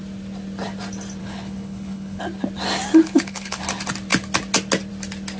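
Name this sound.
clicks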